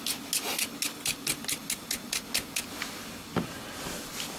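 Vegetable peeler scraping the skin off a raw potato in quick strokes, about five a second, stopping a little past halfway with only a stroke or two after.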